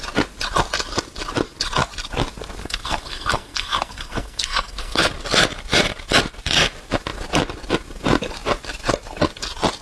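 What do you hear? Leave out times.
A person biting into and chewing a slab of flaky freezer frost: dense crisp crunching throughout.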